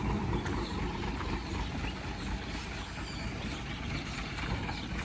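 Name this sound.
engine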